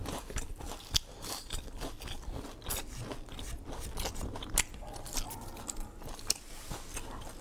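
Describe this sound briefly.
Biting into and chewing crisp round pastries with a crumb-coated rim: a dense run of sharp crunches and crackles, with wet mouth sounds between them.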